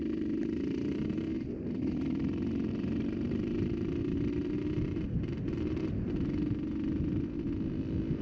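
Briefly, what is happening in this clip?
Trail motorcycle engine running under way, the rider's own bike heard close up, its pitch rising and falling with the throttle.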